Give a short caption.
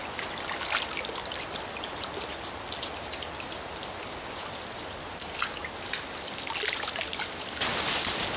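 Hands splashing and dripping in shallow stream water.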